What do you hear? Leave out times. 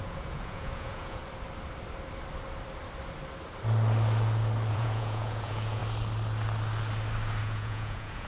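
Airbus A400M's four turboprop engines and eight-bladed propellers running as the transport taxies and rolls for take-off.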